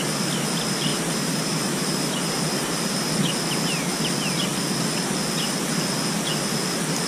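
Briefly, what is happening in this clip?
Steady outdoor ambience: a continuous high insect trill, with short faint bird chirps scattered through it.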